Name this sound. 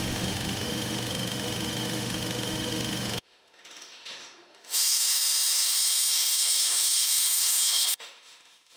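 air blow gun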